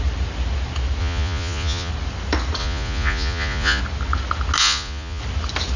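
Small plastic clicks of wire connectors and a plastic case being handled, with one sharp snap about four and a half seconds in as the two halves of the scooter's motor controller case are pressed shut. A low steady hum runs underneath.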